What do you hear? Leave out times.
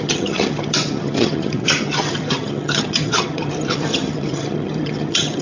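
Close-miked eating sounds: irregular crisp crunches and wet mouth clicks as food is chewed, with a few sharper crunches standing out.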